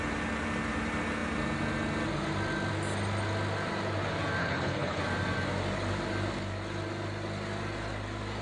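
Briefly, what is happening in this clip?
Engine of a site dumper running steadily, its note shifting a few times.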